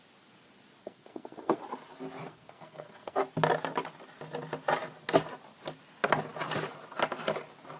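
Irregular tapping, knocking and rustling of small plastic toy figures being handled and set down on a tabletop close to the microphone, starting about half a second in.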